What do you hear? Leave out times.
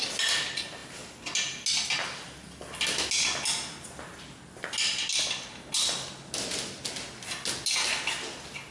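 A metal hand tool, a wrench or spanner, clinking against the bolts and metal base of a telescope mount's pier: a dozen or more sharp metallic clinks at an uneven pace, each ringing briefly.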